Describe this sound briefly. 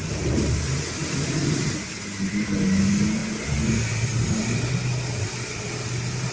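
Nissan Patrol Y61's ZD30 four-cylinder turbodiesel engine revving up and down under load as the lifted 4x4 churns through deep mud and ice.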